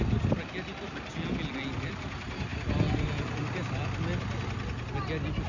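Several young women chattering at once over a bus engine idling as a steady low hum.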